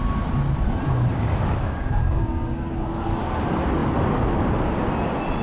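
Beach ambience: low waves washing onto the sand in an even rush of noise, with faint, distant voices of beachgoers.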